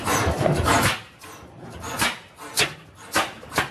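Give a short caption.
Twin-cylinder slide-valve, flame-ignition hit-and-miss gas engine running loud, with sharp exhaust reports and knocks that come in runs and ease off between them.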